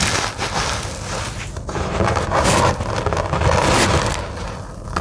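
Hands squeezing and crumbling dried, dyed cornstarch chunks into loose powder: a steady dry crunching and crackling, with several louder crunches in the middle and a short lull near the end.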